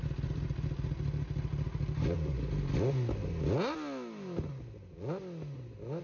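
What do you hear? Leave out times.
Kawasaki ZX-10R's inline-four engine breathing through an SC Project long-can exhaust, idling steadily.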